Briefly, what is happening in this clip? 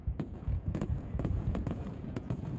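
A dense fireworks barrage.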